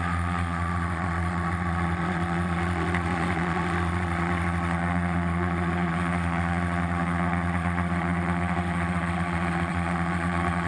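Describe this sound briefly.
Homemade quadcopter's four brushless outrunner motors (Turnigy 2217, 1050 kV) spinning 10x4.5 slow-fly propellers in flight, heard close up from the onboard camera. A loud, steady hum that shifts a little in pitch as the throttle is adjusted.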